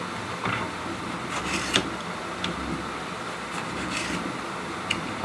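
Scattered light clicks and taps of tomato and cucumber slices and a knife against a ceramic plate as the slices are set out, about half a dozen in all, the sharpest about one and a half seconds in.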